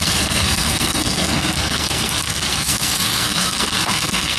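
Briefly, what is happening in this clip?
Bass and walleye fillets frying in hot oil in a skillet on a propane camp stove: a steady sizzle with scattered small pops and crackles.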